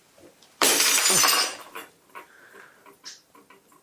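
A glass light bulb drops and shatters on a hard floor about a second in, a sudden crash lasting under a second, followed by scattered small clinks of glass pieces settling.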